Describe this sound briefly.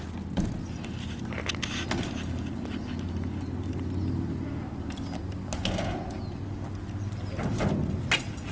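Bicycle tyres rolling and rattling over concrete, with scattered clicks and clatter from the bike.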